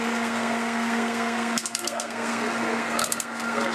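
Steady hum and hiss from a commercial kitchen's gas range, broken by two short clusters of sharp plastic clicks, one about halfway through and one near the end, as a plastic deli container's lid is pried off.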